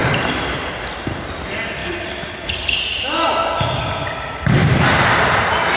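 Indoor futsal play in an echoing sports hall: a ball kicked at the start, short squeaks of sneakers on the court, and players shouting. A loud sudden impact comes a little before five seconds in, with the hall ringing after it.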